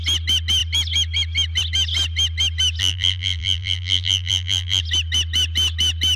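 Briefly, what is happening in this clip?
Osprey calling on the nest.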